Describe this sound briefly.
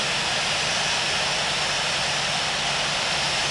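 Boeing 737-700 with CFM56-7B jet engines running: a steady, unchanging noise with a low hum underneath.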